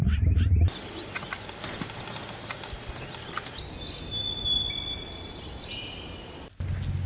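Bush ambience with wild birds chirping and calling, including a steady high whistle about halfway through. It is framed by a short, loud low-pitched sound about half a second in and, after a sudden cut near the end, a steady louder low sound.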